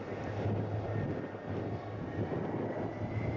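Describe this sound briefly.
McDonnell Douglas DC-10 freighter's three jet engines running at taxi power close by: a steady dense rumble.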